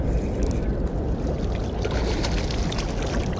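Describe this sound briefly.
Steady low rumble of wind and water, with scattered splashes and clicks as a hooked walleye thrashes at the surface while being reeled in toward the rocks.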